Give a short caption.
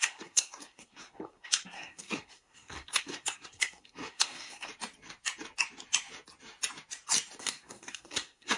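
Close-up wet chewing and lip smacking while eating boiled beef large intestine with raw garlic cloves.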